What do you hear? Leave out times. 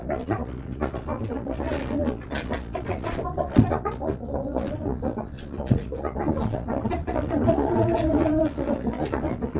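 Chickens clucking, with many short calls following one another and some scattered clicks.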